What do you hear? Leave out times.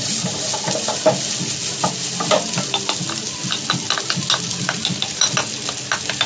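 Wooden spatula stirring and tossing fried rice with mixed vegetables in a nonstick frying pan, scraping and clicking against the pan over a steady sizzle. Three louder knocks stand out.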